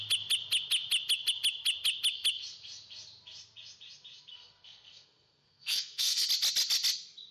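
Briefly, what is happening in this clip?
Cucak jenggot (grey-cheeked bulbul) singing loudly and fast.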